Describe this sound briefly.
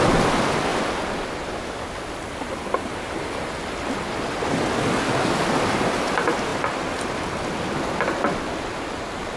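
Steady rushing background noise that swells and fades several times.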